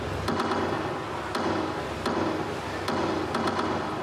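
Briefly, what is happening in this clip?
Percussion-heavy accompaniment to a stage dance.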